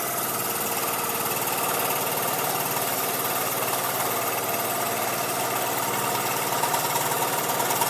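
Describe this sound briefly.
Scroll saw running while cutting a small piece of wood, a steady motor-driven buzz.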